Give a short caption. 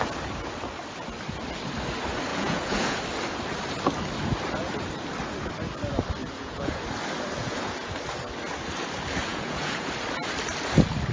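Wind and water rushing along a 45-foot monohull sailboat under sail, with gusts of wind buffeting the microphone.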